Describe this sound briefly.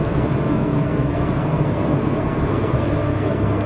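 A vessel's engine running with a steady low drone.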